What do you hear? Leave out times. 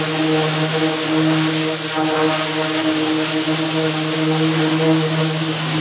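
Pressure washer running steadily: a motor hum with a high-pressure water spray hissing against pavers and weeds.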